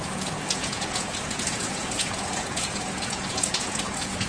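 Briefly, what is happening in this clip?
Heavy rain splashing onto wet paving and standing water: a steady hiss dense with separate drop ticks.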